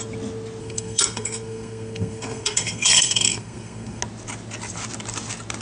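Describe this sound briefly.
Scattered light clicks and taps of a metal spoon against an enamel mug of melted wax and of a plastic clamshell tray being handled.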